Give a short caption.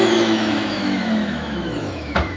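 Upright bagless vacuum cleaner running on carpet, its motor giving a steady whine.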